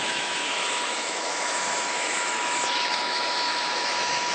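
Pond fountain jet splashing into the water: a steady rushing noise, with a thin steady whine alongside it.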